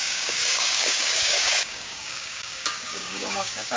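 Mutton pieces with spice powders frying in hot oil in a wok, being stirred with a metal spatula. A loud sizzle cuts off suddenly about two seconds in, after which the frying is quieter, with a few short scrapes of the spatula and a voice near the end.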